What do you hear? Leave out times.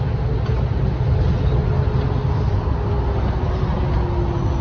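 Renault PR100.3 bus heard from inside the cabin while driving: its 9.8-litre turbocharged six-cylinder diesel and ZF automatic drivetrain run with a steady deep rumble.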